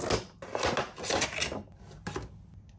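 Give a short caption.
Handling noise from toy packaging.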